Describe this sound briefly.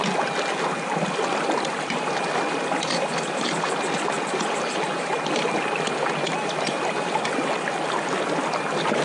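Creek water running steadily, with scattered sharp knocks and scrapes of a prospecting pick digging into the gravel and rock of the bank.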